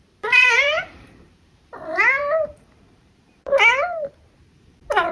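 Cat meowing four times, each meow about half a second long and rising then falling in pitch, with short pauses between.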